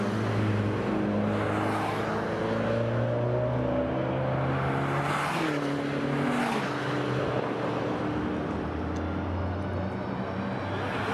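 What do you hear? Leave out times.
Several track-day cars racing past one after another down a circuit's main straight, engines running at high revs.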